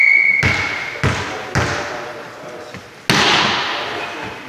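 A volleyball being struck again and again during a rally: five sharp smacks ringing through the gym hall, the loudest about three seconds in. A high steady tone dies away during the first second.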